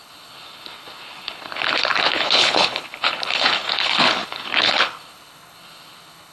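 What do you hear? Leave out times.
Sheets of paper rustling and crinkling as they are handled.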